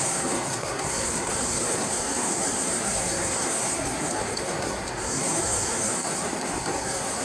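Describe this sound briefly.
Conventional metal lathe running under cut: the spindle and gearing make a steady machine noise while the tool turns a metal ring held in the chuck, with a hissing from the cut that swells and fades.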